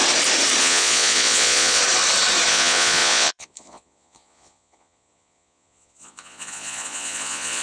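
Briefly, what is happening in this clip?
Model railway trains running on the track close by, a steady whirr and rattle of motors and wheels on rail, first a freight train of hopper wagons.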